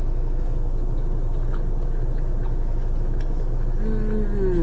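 A steady low hum, and about four seconds in, a woman's closed-mouth "mmm" of enjoyment that falls in pitch while she savours a mouthful of ice cream.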